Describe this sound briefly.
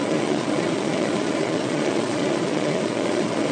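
Laser engraver running a raster etch: a steady mechanical whir and hum from the machine with several faint steady tones, unchanging throughout.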